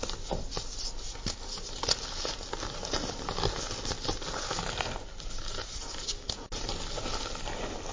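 Reformed gym chalk block crunching and crumbling as it is squeezed by hand, then the loose powder sifting through the fingers, a dense run of small crackles.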